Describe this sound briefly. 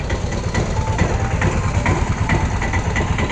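Car engine running with a steady low rumble, heard from inside the cabin, with a faint, regular ticking over it.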